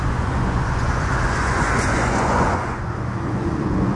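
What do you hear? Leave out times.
Motor vehicle noise: a low engine hum running steadily.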